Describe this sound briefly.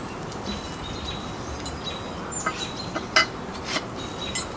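Scattered light clicks and clinks of a pet cot's powder-coated steel frame tubes and small fittings being handled during assembly, over steady outdoor background noise.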